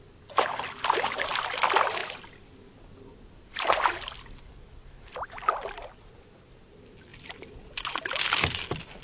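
A hooked young giant snakehead thrashing at the water surface beside a boat, in four bursts of splashing separated by quieter gaps.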